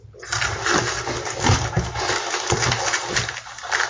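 Plastic packaging and a cardboard hair box crinkling and rustling as they are handled, starting about half a second in as a dense run of small crackles.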